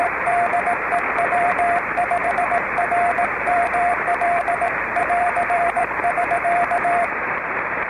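Morse code (CW) on a single steady tone, keyed in dots and dashes over radio receiver hiss. The code stops about six and a half seconds in, leaving only the hiss.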